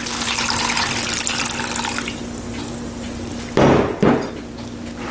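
Tomato juice pouring from a glass measuring cup onto chopped vegetables in a slow cooker crock, a splashing trickle that fades out over the first two seconds. About four seconds in there is a sharp knock, then a lighter one.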